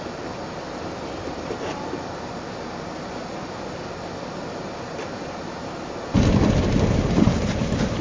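Steady muffled background rumble heard from inside a car. About six seconds in, it jumps suddenly to a much louder, uneven low rumble.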